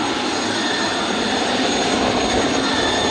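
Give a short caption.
Twin-engine business jet's turbofans at takeoff power through the takeoff roll and lift-off: steady jet noise with a high, constant whine.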